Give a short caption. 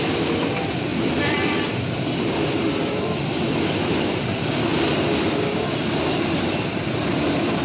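Passenger train coaches rolling past close by at speed: a loud, steady rumble of steel wheels on the rails.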